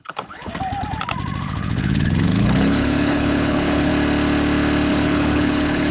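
Yamaha 2000-watt inverter generator starting up: its engine speed rises for about two seconds, then it settles into steady running from about two and a half seconds in.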